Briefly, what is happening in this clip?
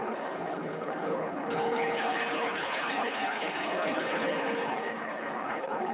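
St Paul's Cathedral's ring of twelve Taylor bells, tenor about 62 cwt in B flat, change ringing half-muffled for a funeral.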